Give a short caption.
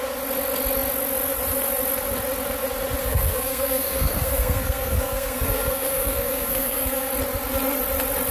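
Leafcutter bees buzzing, a steady hum.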